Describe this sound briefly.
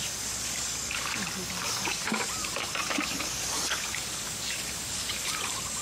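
Hands and feet splashing and squelching in shallow muddy water, in three short bursts.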